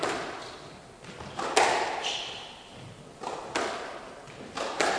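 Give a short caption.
A squash rally.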